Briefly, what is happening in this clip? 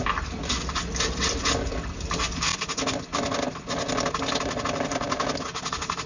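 Toothbrush bristles scrubbing the pleated filter of a Deerma DX115C vacuum cleaner under a running tap, in quick repeated strokes.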